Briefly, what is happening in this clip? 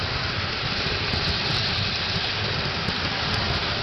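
Electric model train running on three-rail tinplate track, heard from a car riding in the train: a steady loud rumble of motor and wheels on the rails, with a few louder clicks now and then.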